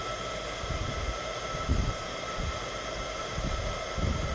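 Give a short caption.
ECG Mini heat gun running steadily on its higher setting.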